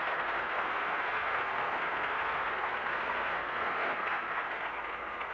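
Studio audience applauding, a steady clapping that thins a little toward the end.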